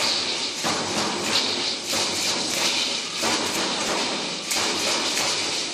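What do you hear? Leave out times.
Matachines dance: many hand rattles shaking together and feet stomping on a hard floor, with heavier beats repeating in a steady rhythm.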